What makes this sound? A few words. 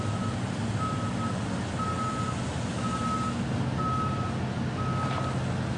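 reversing alarm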